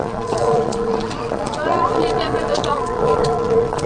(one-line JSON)
{"title": "Bielawa, Polen - village bells, voices", "date": "2018-10-21 16:35:00", "description": "Sunday afternoon, Bielawa village bells, pedestrians, children, voices\n(Sony PCM D50)", "latitude": "50.68", "longitude": "16.59", "altitude": "344", "timezone": "Europe/Warsaw"}